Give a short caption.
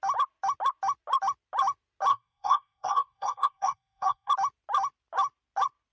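White-breasted waterhen (ruak-ruak) calling.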